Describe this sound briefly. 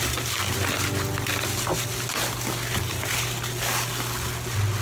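Tissue-paper wrapping crinkling and rustling in short handfuls as it is pulled off a handbag.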